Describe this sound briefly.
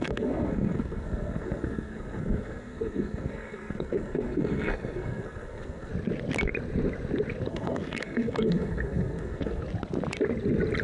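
Underwater sound picked up by a camera in the water.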